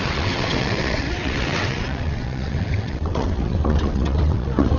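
Small waves washing onto a sandy beach, with wind on the microphone. About three seconds in, the sound changes abruptly to a quieter outdoor ambience with scattered light knocks.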